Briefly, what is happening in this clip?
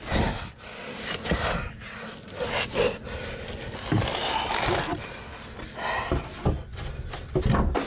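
A person moving about on foot: irregular knocks, thumps and shuffling, with breathing heard now and then.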